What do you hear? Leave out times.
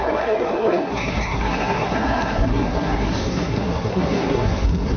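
Diesel freight locomotive's air horn sounding in blasts as it approaches, getting louder.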